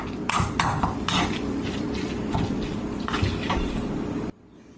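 Metal spoon scraping and clinking against a metal mixing bowl while flaking and stirring canned tuna, in irregular strokes that stop abruptly near the end.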